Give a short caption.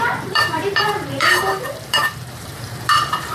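A metal spoon scraping and knocking against a non-stick frying pan as fried onions, tomato and coconut pieces are tipped into a steel blender jar.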